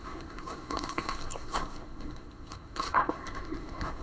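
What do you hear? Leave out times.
Rigid plastic card holders clicking, tapping and sliding against each other and the tabletop as a stack of cards is sorted by hand.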